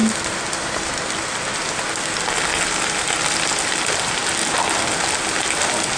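Seafood pancake (haemul pajeon) sizzling in oil in a frying pan: a steady crackling hiss full of small pops.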